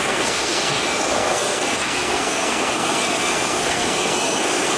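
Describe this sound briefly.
NAVONA automatic shopper bag making machine running.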